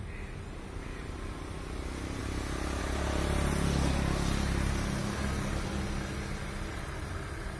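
A motor vehicle passes: its engine grows louder, peaks about halfway through and fades away. A few faint bird chirps come at the start.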